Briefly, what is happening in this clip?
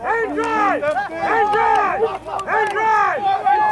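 Several voices shouting and calling at once from a rugby touchline, overlapping so that no words come through, with short lulls between bursts of cheering.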